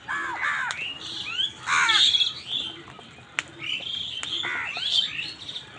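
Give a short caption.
A feeding flock of house crows cawing.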